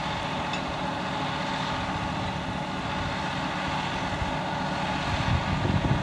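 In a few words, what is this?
tractor engine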